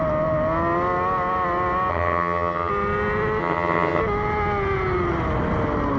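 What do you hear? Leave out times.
Dwarf car's motorcycle engine at racing speed, heard from on board.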